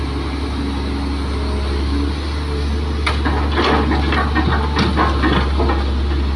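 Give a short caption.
Kobelco hydraulic excavator's engine running steadily, with clattering crashes as loads of soil and rock drop into the dump truck's steel bed.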